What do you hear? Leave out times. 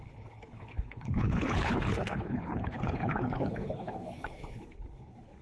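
A scuba diver's regulator breathing underwater.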